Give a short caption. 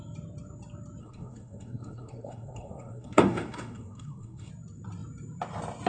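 Clatter and knocks of a plastic air fryer basket holding an aluminium bowl being handled and set into the machine.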